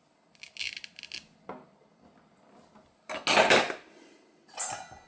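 Wooden toy food with a velcro join: a short crackly rip of the velcro pulling apart about half a second in, then wooden pieces knocking and clattering on a wooden toy cutting board, the loudest knock about 3.5 s in.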